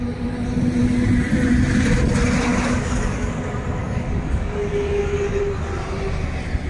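Steady road and engine noise of a car driving along a motorway, with a hum from tyres and engine. A container lorry passes close alongside, its noise swelling louder about one and a half to two and a half seconds in and then easing off.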